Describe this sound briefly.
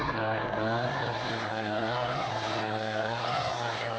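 Propeller-driven airplane flying, its engine running continuously while the pitch keeps rising and falling.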